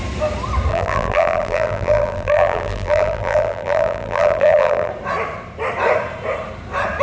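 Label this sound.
dog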